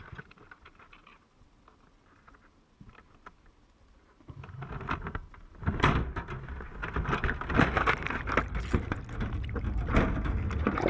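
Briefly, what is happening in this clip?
Wire crab trap being hauled up through the water, heard from a camera inside it.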